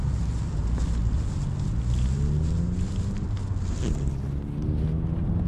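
Wind buffeting the microphone in a heavy low rumble, with a vehicle engine rising in pitch as it accelerates, once about one and a half seconds in and again about three and a half seconds in.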